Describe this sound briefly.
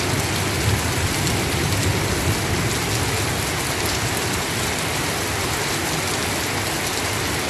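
Heavy, torrential rain falling steadily on a wet paved street, a dense even hiss of drops splashing on the pavement.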